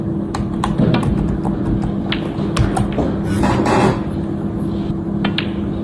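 A dozen or so light, irregular clicks over a steady low hum, with a brief rustle about halfway through.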